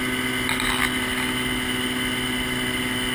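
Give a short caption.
Outboard motor of a small aluminium boat running steadily under way.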